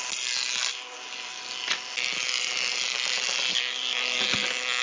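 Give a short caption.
Woodworking planer running and cutting a wooden board.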